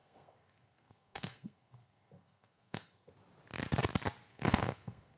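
Stiff paper and card rustling in a few short bursts, the loudest cluster near the end, as a strip of a large paper banana prop is peeled back and the prop is handled.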